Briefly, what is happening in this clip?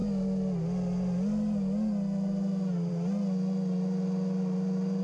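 Brushless motors of a 5-inch FPV racing quadcopter (2206, 2300 kV) spinning 5-inch props, heard from the onboard camera: a steady buzzing whine.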